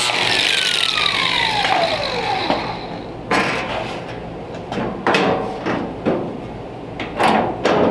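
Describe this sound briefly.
Power sander grinding down the sharp face of the steel door-latch catch on the doorpost.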